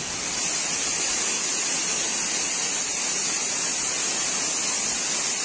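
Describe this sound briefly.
Tall waterfall pouring down a rock face: a steady, even rush of falling water.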